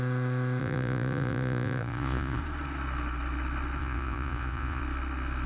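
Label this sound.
race car engine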